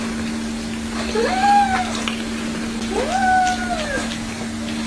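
Ragdoll cat meowing twice, each a drawn-out call that rises and then falls in pitch, over a steady low hum.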